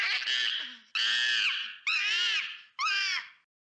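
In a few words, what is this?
monkey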